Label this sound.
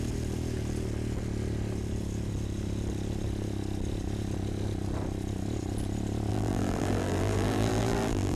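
ATV engine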